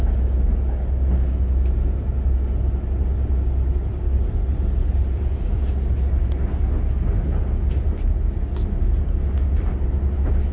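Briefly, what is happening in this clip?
Northern Class 195 diesel multiple unit running at speed, heard inside the passenger saloon: a steady low rumble of the underfloor diesel engine and the wheels on the track.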